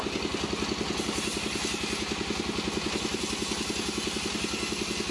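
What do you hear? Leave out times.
Stationary single-cylinder diesel engine running at a steady speed with a fast, even firing beat, belt-driving a band sawmill.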